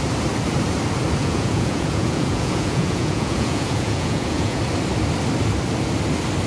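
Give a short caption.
Cold lahar from Mount Semeru flowing past: a fast, heavy flood of muddy water carrying rocks, heard as a deep, steady rushing noise.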